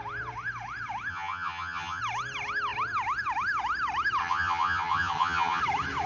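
Fire engine siren sounding a fast yelp, its pitch rising and falling about four times a second, with the truck's engine running underneath. It grows louder as the truck approaches and passes close, loudest about five seconds in.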